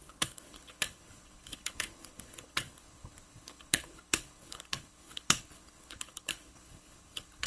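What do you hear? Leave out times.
Hand brayer rolled back and forth through acrylic paint on a gel printing plate.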